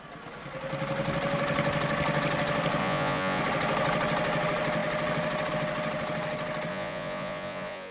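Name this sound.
power tool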